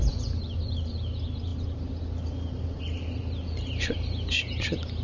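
Outdoor ambience of small birds chirping over a steady low rumble, with a few sharper, louder chirps about four to five seconds in.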